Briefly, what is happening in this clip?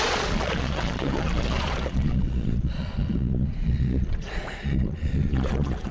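Water splashing and sloshing beside a small fishing boat.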